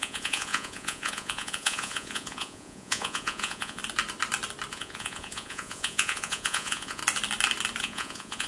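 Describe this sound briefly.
Continuous fast typing on a mechanical keyboard with linear switches: Invyr UHMWPE stems in Durock linear housings with Cherry top housings and 67 g springs, all stock and unlubed. Dense, irregular key clacks.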